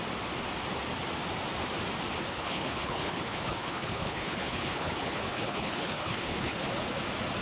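Steady rushing of Multnomah Falls, its creek pouring over the lip of the cliff.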